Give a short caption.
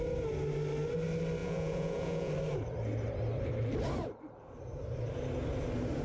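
FPV quadcopter's brushless motors whining, recorded from the GoPro on the drone, the pitch shifting with the throttle.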